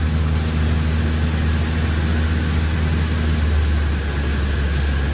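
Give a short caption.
Steady engine drone inside a light aircraft's cabin in flight.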